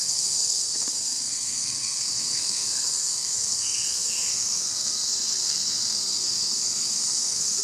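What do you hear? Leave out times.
Steady, continuous high-pitched insect chorus, an even shrill buzz that does not let up.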